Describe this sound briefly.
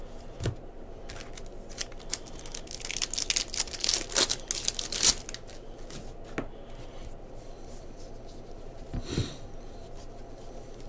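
2022 Bowman baseball trading cards being flipped through and slid against one another in the hands, with light ticks as cards are moved.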